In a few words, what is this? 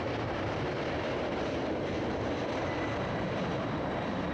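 jet engine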